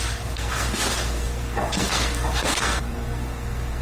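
Soft handling noises: a few brief rustles and clicks about one, two and nearly three seconds in, over a low steady hum.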